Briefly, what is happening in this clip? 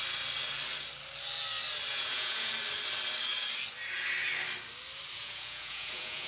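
Handheld angle grinder grinding through the weld on a steel pipe spacer to cut it off a square-tube frame. The motor's high whine drifts up and down in pitch as the disc bites, and the grinding lets up briefly a couple of times.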